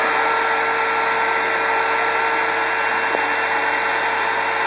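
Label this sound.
machine hum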